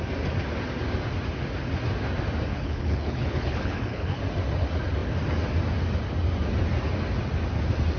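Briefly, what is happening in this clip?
Double-stack intermodal well cars rolling past close by, a steady low rumble of steel wheels on rail.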